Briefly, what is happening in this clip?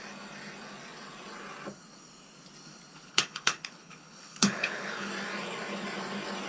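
Handheld propane torch burning with a steady hiss.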